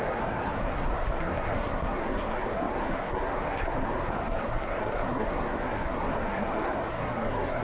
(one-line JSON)
{"title": "Partenen, Partenen, Österreich - Stausee kops", "date": "2019-06-03 11:22:00", "description": "Aussenaufnahme; Schritte durch Schneematsch; Rauschen des Stausees.", "latitude": "46.97", "longitude": "10.11", "altitude": "1813", "timezone": "Europe/Vienna"}